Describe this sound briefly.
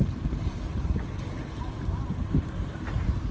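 Wind buffeting the microphone over a low, uneven rumble from the schooner yacht America as it motors away under engine with its sails furled.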